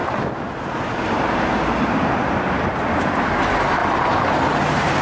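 Road traffic noise: the steady rush of a vehicle on the street, growing louder, then cut off suddenly near the end.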